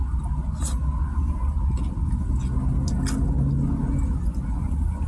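Steady low rumble of an idling car heard inside its cabin, with a few faint clicks while a taco is chewed and a short low hum about two and a half seconds in.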